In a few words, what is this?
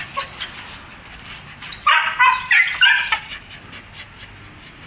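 dog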